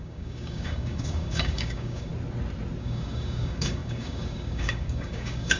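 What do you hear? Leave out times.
A knife and potato pieces clicking and knocking against a ceramic platter as potatoes are trimmed and set down. The knocks are scattered and irregular.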